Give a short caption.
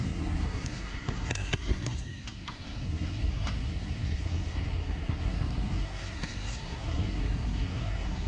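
Steady low engine rumble, like an engine idling.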